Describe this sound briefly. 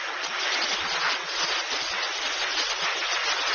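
Steady scraping hiss of sliding downhill over slow, soft snow.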